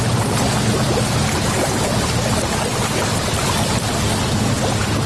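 Ocean sound for sleep: a loud, steady rush of sea and waves with a low, continuous rumble underneath and no separate wave crashes.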